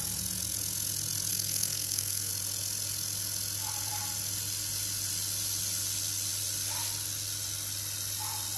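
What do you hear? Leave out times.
Steady hiss of shielding gas from a handheld fiber laser welding gun while it welds stainless steel tube, over a low steady hum. A few faint short tones come and go.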